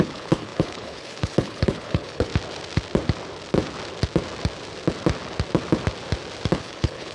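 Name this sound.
firework cake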